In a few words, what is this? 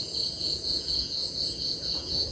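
cricket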